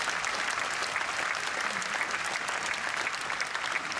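Large concert audience applauding steadily with dense, even clapping, welcoming a choir onto the stage.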